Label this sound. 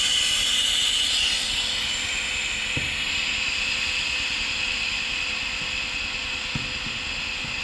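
welding arc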